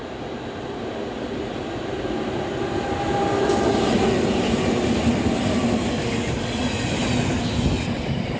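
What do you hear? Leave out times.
A container freight train running through on the near track.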